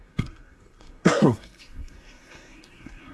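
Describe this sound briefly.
Rustling and clicking of handling on a bank of dry leaves and sticks.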